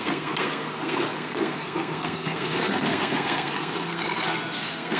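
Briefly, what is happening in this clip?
Automated side-loader garbage truck with a natural-gas engine running steadily while its hydraulic arm dumps two recycling carts into the hopper and lowers them back down, with repeated knocks and clatters of the carts and falling recycling.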